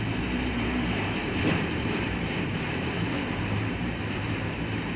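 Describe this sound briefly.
Tractor engine running under load as it tows a house on a trailer.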